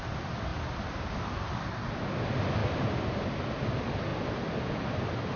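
Small freshwater waterfall and stream running over rocks: a steady rushing of water that grows slightly louder as it is approached.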